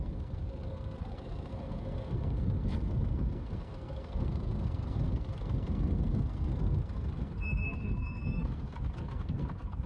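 Beijing BJ212 jeep's engine running with a low rumble as it drives along a dirt track, easing off near the end as the jeep comes to a stop. A short high steady tone, broken once, sounds about seven seconds in.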